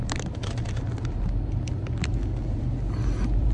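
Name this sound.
car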